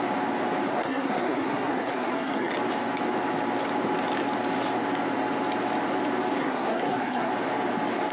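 Small scratchy clicks and rustles of plastic wire nuts being twisted by hand onto thin doorbell-type wire, over a steady background hum.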